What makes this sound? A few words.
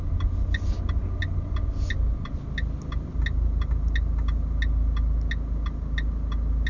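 car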